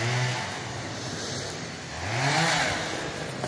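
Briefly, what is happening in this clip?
Chainsaw revved repeatedly in short bursts, each one rising and falling in pitch, several coming in quick pairs.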